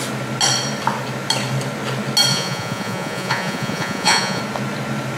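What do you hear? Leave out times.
An eating utensil clinking against a bowl several times as someone eats, each strike ringing briefly.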